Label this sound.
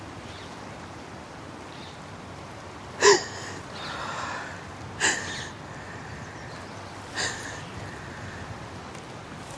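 clicks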